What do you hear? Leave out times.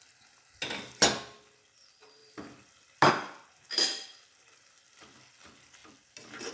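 A spatula stirring shredded radish in a metal saucepan, scraping and knocking against the pot over a faint sizzle of frying.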